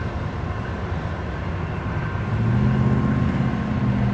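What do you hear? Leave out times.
Diesel freight locomotive horn blowing several notes at once.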